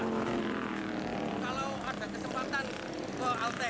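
A motorcycle engine running at a steady low speed, its pitch easing down slightly and fading over the first two seconds, under people's voices.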